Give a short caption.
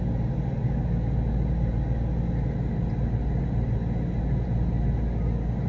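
Steady low mechanical hum and rumble, even and unchanging, with a few fixed low tones.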